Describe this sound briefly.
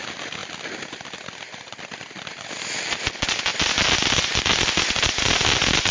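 Shotgun Fireworks 'Sassy Cat' firework fountain spraying sparks with a continuous hiss and crackle.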